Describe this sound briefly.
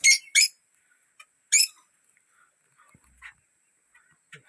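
Peach-faced lovebirds giving short, shrill chirps, some single and some in quick pairs or threes.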